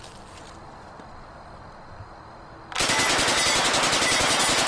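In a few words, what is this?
submachine gun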